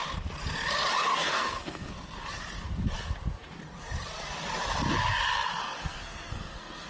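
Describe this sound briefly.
Brushless electric motor and drivetrain of a 1/14-scale RC buggy whining as it speeds up and slows again and again around a grass track, swelling loudest several times as it passes near.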